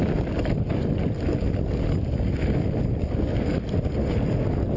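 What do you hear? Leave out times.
Wind rushing over the microphone and the rattle of a mountain bike riding fast down a rough, stony dirt trail, steady and loud with small knocks from the bike.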